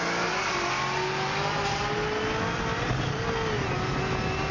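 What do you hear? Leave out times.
V8 race cars, a C6 Corvette Z06 and a Cadillac CTS-V, at full throttle in a roll race, their engine notes climbing in pitch as they pull through the gears.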